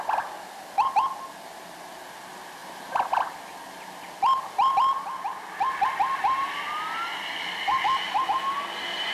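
Police pickup's siren giving short rising chirps in quick bursts of two to four, with one longer upward sweep about six and a half seconds in.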